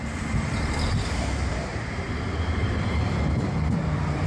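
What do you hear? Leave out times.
Street tram running close by on in-street track: a strong low rumble of wheels on rail.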